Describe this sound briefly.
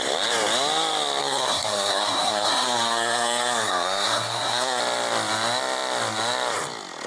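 Two-stroke chainsaw running in a tree, its pitch rising and falling again and again as it revs and labours through the cut.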